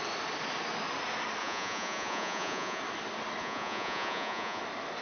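R68 subway train pulling out of the station: a steady loud rumble of steel wheels on the rails, with a thin high whine that rises slowly in pitch.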